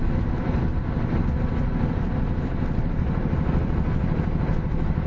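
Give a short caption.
Heavy diesel engine of a 2009 Kenworth T800 semi truck running steadily under way at highway speed, heard from inside the cab.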